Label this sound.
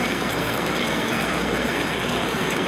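pouring water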